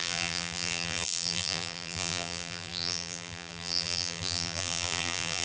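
Footsteps brushing through grass and leafy undergrowth, with one sharp snap about a second in.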